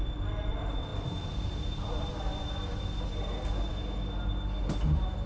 railway train
in the public transport
Deutschland, European Union